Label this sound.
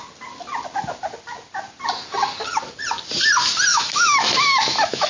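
puppy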